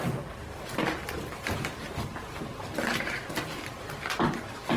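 Cardboard craft box and its paper flaps handled on a tabletop: the lid lifted off and the folded card flaps opened out flat. A sharp knock comes at the very start, then several lighter taps and rustles.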